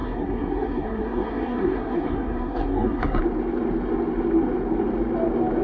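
Steady rush of wind and tyre noise from a mountain bike ridden fast on asphalt, heard from a camera on the bike. There is one sharp knock about three seconds in.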